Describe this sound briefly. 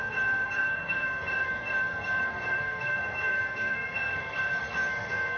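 A Siemens light-rail trolley runs past a grade crossing while the crossing bells ring steadily.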